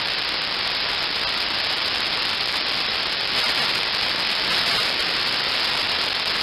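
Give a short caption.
A loud, steady hiss of noise on a motorcycle-mounted camera's microphone drowns out the engine.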